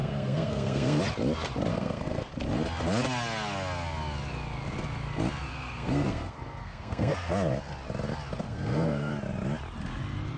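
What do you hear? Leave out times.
Enduro dirt bike engines revving hard, their pitch repeatedly rising and falling as the bikes claw up a steep rocky slope.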